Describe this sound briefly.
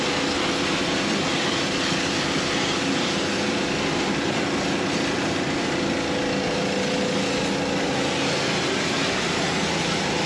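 A machine running steadily and loudly with a constant hum.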